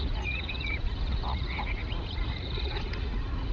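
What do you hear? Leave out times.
Flamingo flock gabbling and honking across a lake, mixed with chirps of smaller birds and a fast, high trill that comes and goes.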